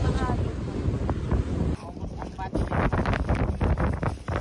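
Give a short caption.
Strong wind buffeting the microphone, with surf breaking on the rocks of the shore.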